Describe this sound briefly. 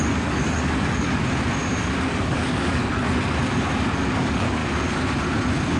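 Open-top freight wagons of a long train rolling past close by: a steady noise of wheels running on the rails.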